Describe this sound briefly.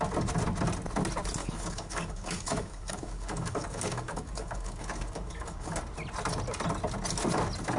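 Domestic quails pecking at green onion and moving about on a wire-mesh cage floor: irregular sharp taps and scratches, some louder than others.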